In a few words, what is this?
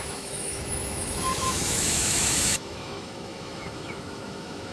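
train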